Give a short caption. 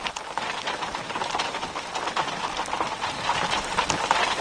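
Heavy rain falling and striking water, a steady dense hiss with fine crackle.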